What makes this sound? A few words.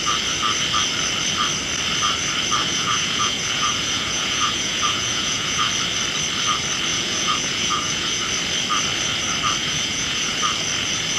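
frogs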